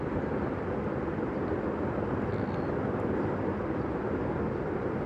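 Steady background rushing noise with no distinct sounds in it.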